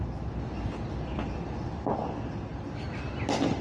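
Two sharp knocks of a cricket ball being played off the bat in back-foot defence, about a second and a half apart, the second the louder.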